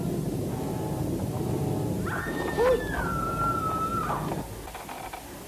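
A long, high, howl-like cry of about two seconds, beginning about two seconds in: it starts high, dips a little and holds before breaking off. It sits over a low film-soundtrack rumble that drops away shortly after.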